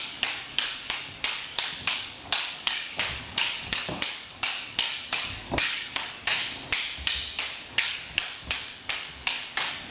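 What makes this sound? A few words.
fighting sticks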